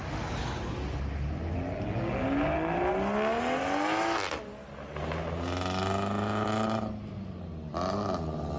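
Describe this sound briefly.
Cars taking off hard one after another, each engine revving up with a rising pitch as it pulls away, with a steady low engine rumble between the runs.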